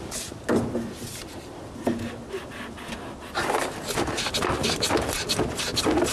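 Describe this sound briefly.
Hand work on engine coolant hoses and their spring clamps at a thermostat housing: scattered sharp clicks and knocks of the hose clamp pliers and clamps.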